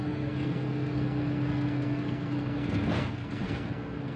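Bus engine and road noise heard from inside the cabin at highway speed: a steady drone with a held hum. About three seconds in there is a brief louder rush, after which the hum fades.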